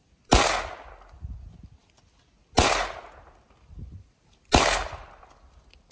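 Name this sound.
handgun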